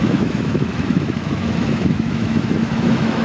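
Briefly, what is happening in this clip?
Outdoor road ambience with a steady low hum.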